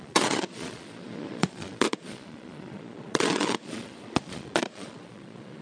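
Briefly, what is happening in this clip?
Maltese beraq firework shells bursting: a run of sharp bangs and crackling reports.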